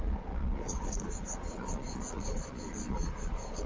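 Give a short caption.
Charcoal pencil shading on layout paper: fast, even back-and-forth strokes make a scratchy hiss.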